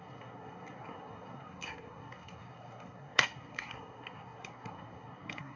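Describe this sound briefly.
Broom handle jabbing down at a toy frog on a concrete floor.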